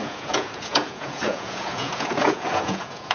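Car deck lid being unlatched and lifted open by hand: a series of light clicks and knocks from the latch and metal lid, with soft handling noise.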